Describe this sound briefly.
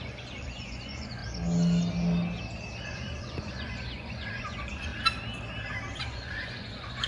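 Dawn chorus of birds: many short chirps and warbling songs.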